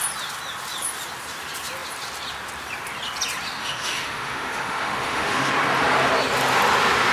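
Small birds chirping in short scattered calls over a steady rushing background. Over the last few seconds a motor vehicle's hum grows louder.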